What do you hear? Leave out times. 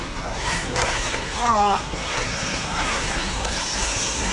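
4wd RC short-course trucks racing on a dirt track, their motors whining.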